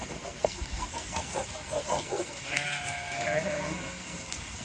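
Sheep bleating in a moving flock: a quavering bleat in the first half, then one longer bleat about three seconds in.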